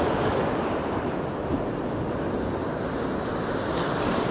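Steady wash of Pacific surf breaking on the beach, with wind noise on the microphone.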